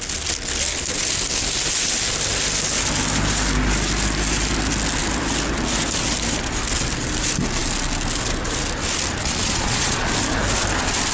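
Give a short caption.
Road traffic: car engines running and vehicles passing.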